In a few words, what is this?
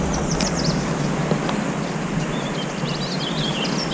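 songbird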